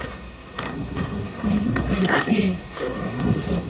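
Indistinct low voices with several short knocks and footsteps on a wooden stage floor as people sit down at a table.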